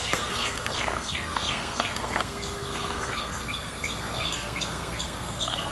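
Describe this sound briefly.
Wild birds chirping outdoors: many short, high chirps that fall in pitch, repeated over and over, with faint higher ticks behind them.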